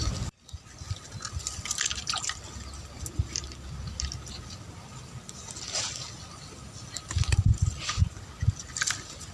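Handling noise while a small fish is landed on a fishing line: scattered light clicks and rustles, with a few soft low thumps about seven and a half seconds in.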